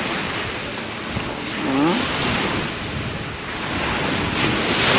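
Surf washing onto the shore, with wind on the microphone; the wash swells about two seconds in and again near the end.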